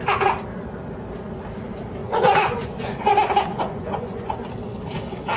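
A baby laughing in several short bursts of giggles, with a steady faint hum underneath.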